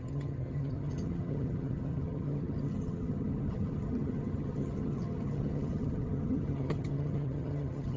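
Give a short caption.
Cabin sound of a 2007 Daihatsu Terios TX with a manual gearbox being driven slowly along narrow streets: its 1.5-litre four-cylinder engine and the tyres make a steady low drone. Scattered knocks and rattles come through as the car goes over the uneven road.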